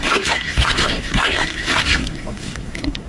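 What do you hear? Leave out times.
Water sloshing and trickling against a small outrigger boat's hull, in dense, irregular little slaps and splashes.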